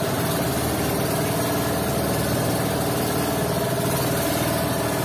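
Inboard engine of a bangka (Philippine outrigger boat) running steadily and loud while the boat is under way at sea.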